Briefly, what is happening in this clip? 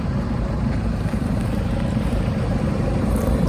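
2021 Chevy Colorado's 2.8-litre Duramax four-cylinder turbodiesel running steadily as the truck creeps along at low speed.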